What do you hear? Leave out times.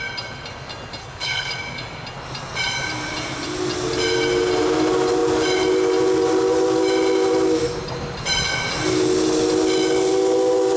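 A train rolls by with its wheels clicking over rail joints.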